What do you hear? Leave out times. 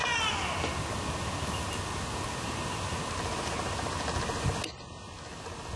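Drawn-out pitched animal calls in two bouts.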